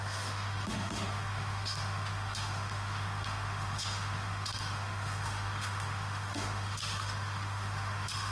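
Fingers mixing rice with fish curry on a plate: soft wet squishing with scattered small clicks, over a steady low hum.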